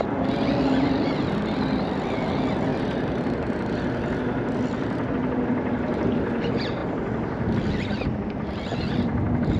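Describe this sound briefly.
Steady wind noise and choppy water slapping against a small boat's hull, with a faint low hum underneath that swells now and then.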